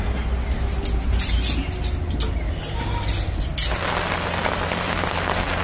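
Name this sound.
rain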